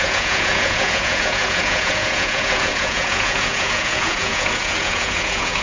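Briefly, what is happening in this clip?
Homemade wheat cleaning machine running: a steady mechanical hum under a dense hiss of wheat grains rattling across the perforated metal sieve and down the chutes.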